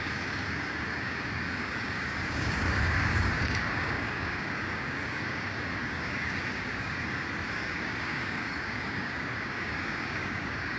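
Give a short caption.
Steady hiss of wind through pine branches on an outdoor microphone.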